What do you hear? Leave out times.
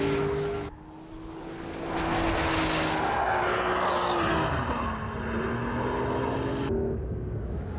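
Porsche 911 Carrera 4 GTS hybrid's 3.6-litre flat-six engine driven hard on track, its note rising and falling with the revs.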